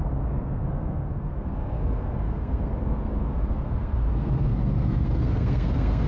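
A vehicle passing on a street: a steady low rumble, with a hiss of tyre noise that builds over a few seconds and fades near the end.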